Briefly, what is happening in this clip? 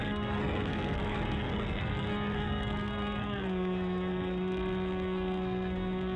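Multiplex Easystar RC plane's electric motor and pusher propeller, recorded on board, running loud and steady as a buzzing hum over a rush of air.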